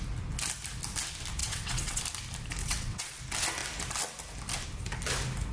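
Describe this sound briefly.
Plastic trading-card pack wrappers being torn open and handled: a continuous, irregular run of crinkling and crackling, with a steady low hum underneath.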